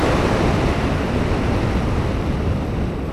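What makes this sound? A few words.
wind noise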